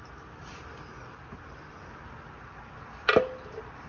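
One sharp metallic clink with a brief ring about three seconds in, from the cover being pried off the engine, over a faint steady room background.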